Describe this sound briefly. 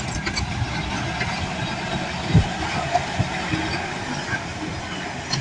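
Loaded Nissan dump truck's diesel engine running steadily as the truck drives past.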